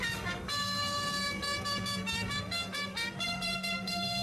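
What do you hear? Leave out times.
A military bugle call.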